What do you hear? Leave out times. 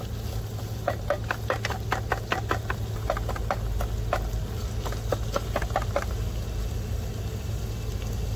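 Metal spatula tapping and scraping against a pan while onions are stirred and fried in hot oil.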